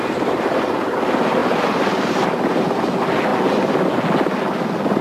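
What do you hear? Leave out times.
Rescue helicopter hovering close overhead: loud rotor and engine noise mixed with its downwash buffeting the microphone.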